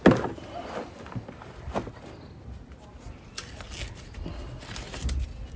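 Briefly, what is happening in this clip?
Corn husks being torn off ears of corn by hand, in a run of irregular ripping and rustling sounds.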